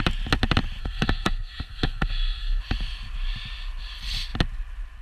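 Wind rumble and road noise on a cyclist's helmet camera while riding, with many irregular sharp knocks and clicks, dense for the first couple of seconds and then sparser.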